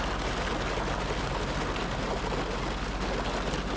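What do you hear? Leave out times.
Sea-Doo Explorer Pro jet ski engine running at low speed.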